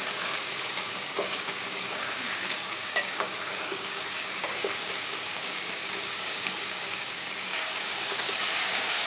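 Chicken curry masala sizzling in hot oil in a pot while a wooden spatula stirs it, with a few short scrapes and knocks of the spatula against the pot. The masala is being fried on high heat until the oil separates. The sizzle grows a little louder about seven and a half seconds in.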